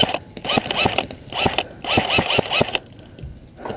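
Airsoft rifle firing single shots, about ten sharp cracks at an irregular pace of roughly three a second, stopping about three seconds in.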